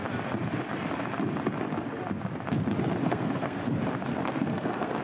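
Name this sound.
fireworks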